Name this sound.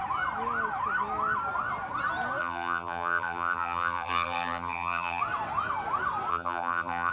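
siren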